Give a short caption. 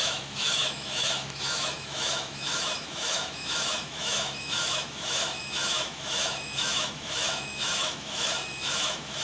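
Inkjet printer printing on ceramic mugs held in a rotary attachment.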